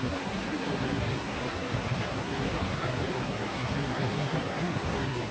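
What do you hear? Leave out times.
Steady rush of fast-flowing river water through a rock channel.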